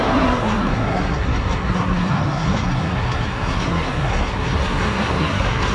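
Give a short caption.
Road traffic on a busy city boulevard, with a double-decker bus driving past close by, its engine running.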